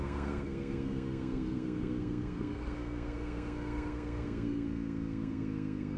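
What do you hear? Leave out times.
Honda CRF300L's single-cylinder engine through an aftermarket FMF exhaust, under way on the road.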